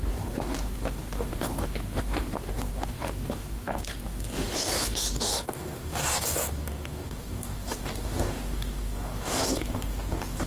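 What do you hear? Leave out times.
Close-up chewing and biting of grilled barbecue skewers, including grilled potato slices: wet mouth clicks, smacks and crunching. A few louder hissing bursts stand out.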